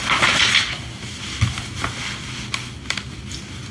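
Paper book page being turned: a quick crackling rustle in the first second, then a few faint paper clicks as hands settle on the page.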